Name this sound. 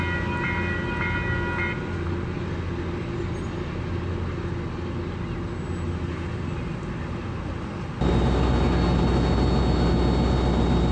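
train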